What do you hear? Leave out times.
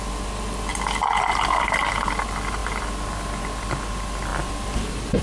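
Beer poured from a can into a glass.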